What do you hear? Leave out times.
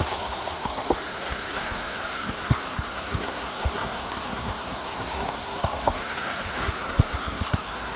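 Steady rain falling, with many individual drops ticking close by.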